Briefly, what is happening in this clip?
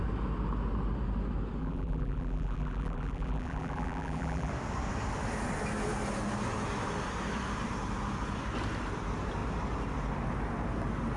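City road traffic: cars and other vehicles passing one after another over a steady low rumble.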